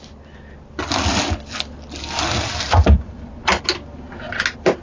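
Wooden drawers under a berth being slid open and shut, with rustling and sliding noise. A loud thump comes about three seconds in as a drawer closes, followed by several sharp clicks as the drawers are pushed home.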